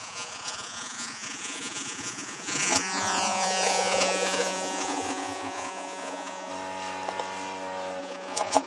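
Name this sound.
propeller plane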